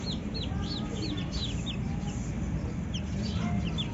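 Newly hatched chicks peeping: many short, high, falling peeps, coming thick in the first half and more sparsely later, with a broody mother hen clucking low underneath.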